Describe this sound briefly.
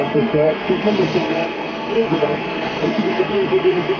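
A shortwave broadcast voice received on a home-built single-tube 6J1 SDR receiver, played through the computer's sound output: narrow-band, muffled speech over steady hiss.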